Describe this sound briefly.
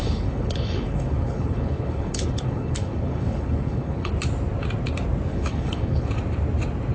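Scattered small clicks and light handling noises of a tiny screw being driven into a shotgun's bolt release button, heard over a steady low hum.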